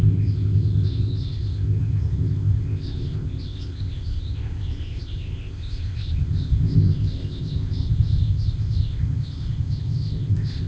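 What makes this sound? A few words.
ambient noise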